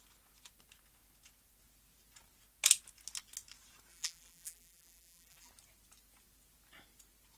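Scattered small clicks and taps as the cables and plastic connectors of a dismantled LCD monitor are handled on its sheet-metal chassis, with one sharper, louder click about two and a half seconds in.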